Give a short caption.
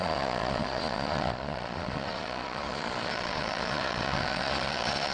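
Jet engines of a Boeing 737-800 airliner running steadily.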